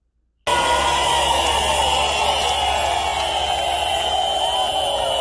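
Crowd cheering and whooping, with many voices rising and falling in pitch. It starts suddenly after about a second of near silence, and a steady high tone runs underneath.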